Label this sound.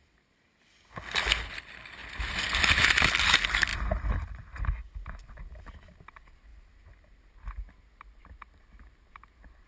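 model aircraft motor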